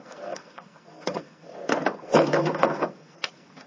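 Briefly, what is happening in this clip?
An aluminum extrusion being pulled apart by hand and stripped of its plastic and rubber trim, making irregular scraping and knocking with sharp clicks.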